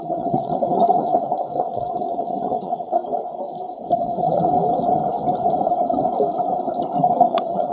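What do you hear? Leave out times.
Underwater sound of scuba divers' regulator exhaust bubbles, coming in swells of bubbling over a steady hum.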